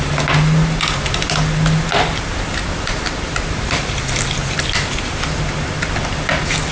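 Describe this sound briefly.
Scattered small clicks and taps of gloved fingers handling and pressing on a smartphone's frame.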